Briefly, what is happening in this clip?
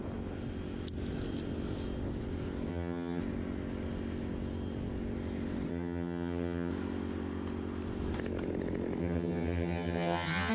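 Chainsaw idling steadily.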